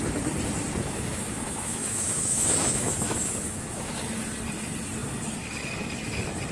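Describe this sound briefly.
Florida East Coast Railway intermodal freight train rolling past at speed: the steady rolling noise of the cars' steel wheels on the rails, with no horn or engine in front.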